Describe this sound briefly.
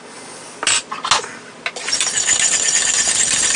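Kitchen handling sounds.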